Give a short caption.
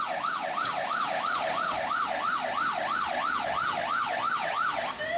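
Fire engine's siren sounding: slow wailing sweeps up and down.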